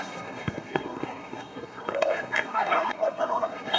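Footballers shouting and calling to each other on the pitch, with a few sharp thuds of the ball being kicked in the first second. The calls are loudest a couple of seconds in.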